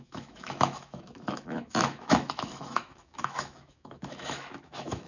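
A paperboard gift box being opened by hand, its end flap pulled open: short, irregular scrapes, rustles and crinkles of card and paper.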